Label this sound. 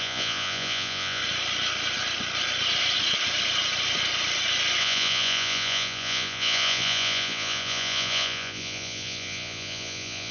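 wood lathe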